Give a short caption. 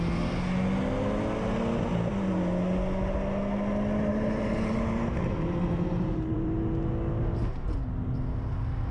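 Acura TL SH-AWD's 3.7-litre V6, breathing through a J-pipe and Borla mufflers, pulling hard through the gears of its six-speed manual, heard from inside the cabin.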